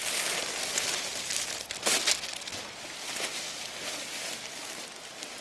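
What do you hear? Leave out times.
Black plastic rubbish bag rustling and crinkling as it is pulled out of a wheelie bin and handled.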